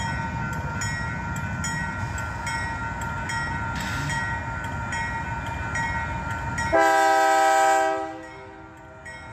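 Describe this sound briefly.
Union Pacific diesel locomotive's multi-chime air horn sounding for a grade crossing.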